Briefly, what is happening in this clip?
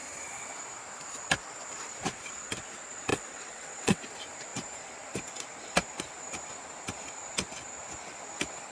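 A hand digging tool chopping again and again into soil and tree roots to cut a root free.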